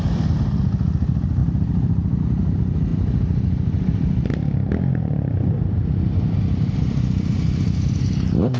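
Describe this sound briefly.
Motorcycle engines idling with a steady rumble.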